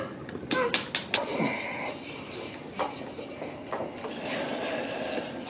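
A baby squealing and babbling in short high calls that bend up and down. Three sharp clacks come about half a second in, followed by a quieter stretch.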